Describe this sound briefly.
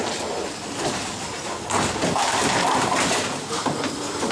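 Bowling alley din: bowling balls rumbling down the lanes and pins crashing.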